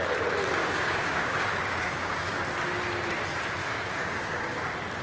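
A small group applauding, the clapping slowly tapering off.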